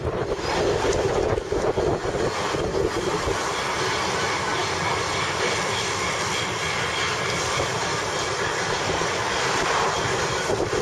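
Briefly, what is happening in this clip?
Car driving slowly alongside cyclists with the window open: steady engine and road noise mixed with wind buffeting the microphone.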